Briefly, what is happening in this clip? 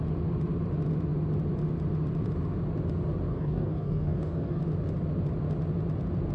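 Steady cabin noise in an Airbus A320-214 heard from a seat over the wing: the even hum of its CFM56 turbofan engines blended with rushing airflow as the airliner descends toward landing, a deep drone with fainter higher tones on top.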